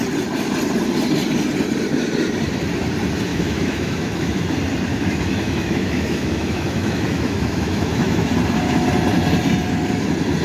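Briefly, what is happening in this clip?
Freight train cars rolling past: a steady rumble and clatter of steel wheels on the rails.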